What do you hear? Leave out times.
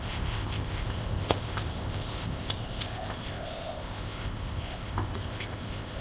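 A cloth wiping wax and grease remover over a freshly sanded sheet-metal body panel, a steady rubbing with a low hum underneath.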